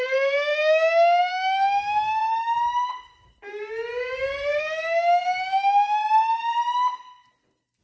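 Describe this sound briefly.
Fire alarm speakers of a Notifier NFS2-3030 voice evacuation system sounding the slow whoop evacuation tone.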